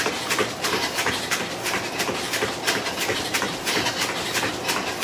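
Bare feet landing on a foam floor mat in quick high-knee running in place, an even patter of about four steps a second.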